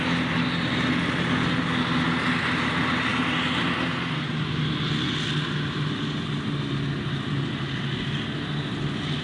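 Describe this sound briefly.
Claas Jaguar 950 forage harvester running steadily while chopping maize, with a tractor hauling the trailer alongside.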